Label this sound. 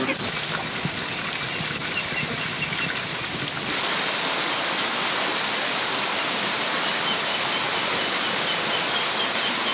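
stream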